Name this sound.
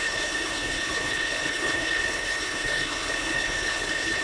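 electric mixer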